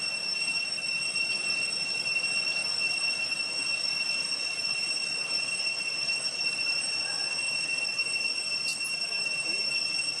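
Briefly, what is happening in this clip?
Cicadas droning in a steady, unbroken high-pitched whine.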